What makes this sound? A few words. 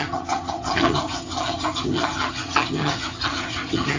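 pouring water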